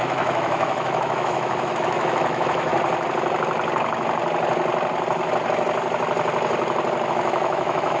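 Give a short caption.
Pezzolato PTH 40.70 drum wood chipper, driven off the tractor's PTO, running under load as it chips wooden slabs and boards, with the tractor engine pulling steadily underneath. A loud, continuous din with no pauses.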